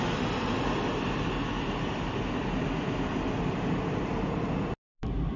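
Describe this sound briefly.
Madrid Metro Series 8000 train running along an underground platform.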